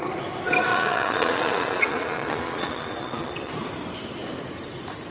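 Scattered sharp racket-on-shuttlecock hits from badminton play on nearby courts, echoing in a large sports hall, with faint voices.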